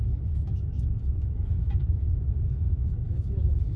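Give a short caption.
Sapsan (Siemens Velaro RUS) high-speed electric train running at speed, heard inside the passenger cabin: a steady low rumble with a few faint clicks.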